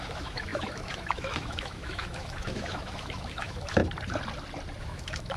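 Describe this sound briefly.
Kayak paddle strokes in calm water: the blade dipping and dripping, with small splashes, knocks and trickles throughout over a low rumble.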